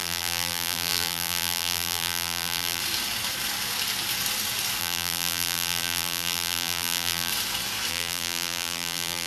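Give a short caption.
Potatoes, red peppers, carrots and onions sizzling steadily in olive oil in a large stainless steel pot over high heat, with the vegetables' own water cooking out.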